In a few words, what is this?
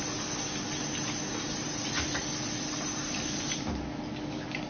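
water tap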